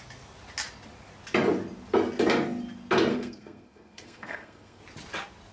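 Metal clanking and knocking as a pedal box assembly is set onto a welded tube buggy frame: a string of knocks, the loudest few in the middle, some with a brief metallic ring.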